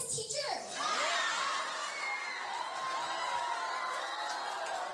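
A crowd of children shouting and cheering together, a dense overlapping mass of voices that begins about half a second in and holds steady.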